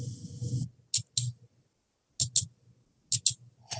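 Seven sharp, short clicks, most in quick pairs about a fifth of a second apart, typical of clicking on a computer. A faint hiss dies away within the first second.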